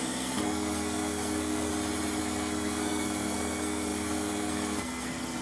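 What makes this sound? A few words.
car engine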